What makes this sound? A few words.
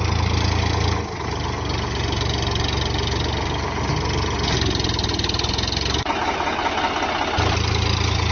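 tractor engine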